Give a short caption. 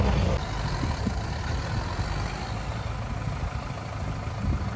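Farm tractor's diesel engine running steadily while driving, heard from the driver's seat.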